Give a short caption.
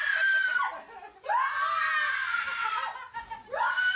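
A woman screaming: three long, high-pitched screams.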